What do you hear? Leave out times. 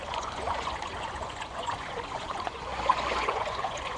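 Shallow, fast river water trickling and burbling steadily over stones.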